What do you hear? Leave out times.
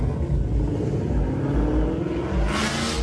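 Ford Mustang's engine revving hard in repeated bursts as the car pulls out.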